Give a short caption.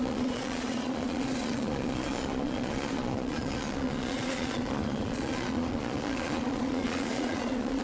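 Double-stack intermodal freight train rolling past at speed.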